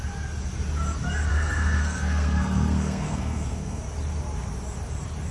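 A rooster crowing once, faintly, starting about half a second in, over a steady low rumble.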